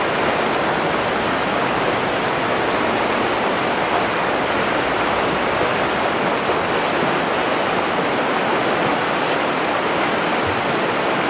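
Creek water rushing steadily over rocks in shallow riffles, an even, unbroken rush.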